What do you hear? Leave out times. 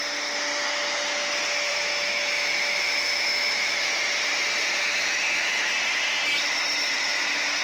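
CNC router spindle running steadily at speed while a small ball-nose bit carves a finishing pass into wood: a constant motor whine and hum under the hiss of the cut.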